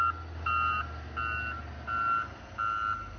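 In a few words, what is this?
backup alarm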